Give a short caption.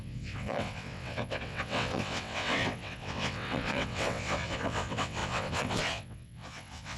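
Handling noise from a VHS cassette and its plastic-covered case being picked up and turned in the hands.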